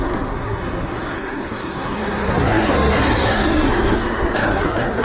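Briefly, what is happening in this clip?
Wind rushing over a body-mounted action camera's microphone while a bicycle rolls along an asphalt street, mixed with road traffic.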